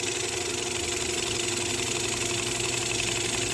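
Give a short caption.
Wood lathe running with a steady hum while a bowl gouge cuts the inside of a spinning wooden bowl, a continuous scraping hiss of the tool peeling off shavings. The tone of the cut changes abruptly a few times.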